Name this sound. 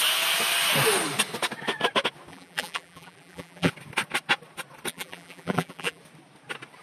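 motor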